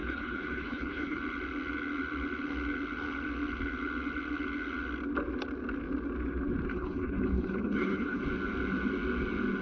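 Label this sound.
vehicle engine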